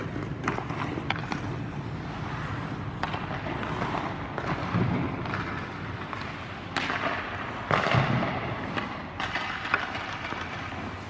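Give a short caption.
Ice hockey skates carving and scraping across the ice in waves, with frequent sharp clacks of sticks hitting pucks.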